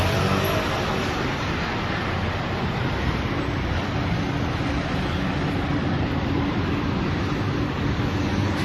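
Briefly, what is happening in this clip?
Steady city traffic noise: car and motorbike engines running on the surrounding roads as a continuous hum.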